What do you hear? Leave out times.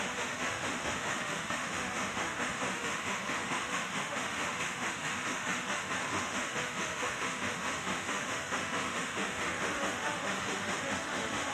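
Steam hissing continuously inside the cab of a K-36 narrow-gauge 2-8-2 steam locomotive, with a fast, even pulse of exhaust beats running through it.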